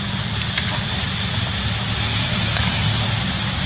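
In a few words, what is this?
engine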